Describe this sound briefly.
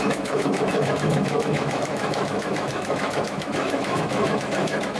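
TMG-TFL42 tractor PTO-driven branch logger chopping fed branches into chunks.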